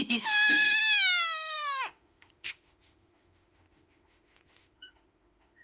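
Baby's long high-pitched squeal, lasting about a second and a half and sliding down in pitch as it ends, followed by near quiet with a single click.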